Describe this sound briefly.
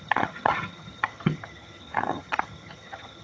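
Small screwdriver clicking and scraping against a lithium-ion cell and its plastic holder inside a Makita 18 V battery pack, working to pry out a cell that solder is still holding. The sound is scattered light clicks and short scrapes, in a few busier bursts.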